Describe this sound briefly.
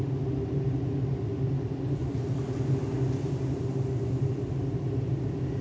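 Steady machinery hum and rumble: a constant low drone with a steady higher tone above it, not changing in pitch or level, with a few faint clicks.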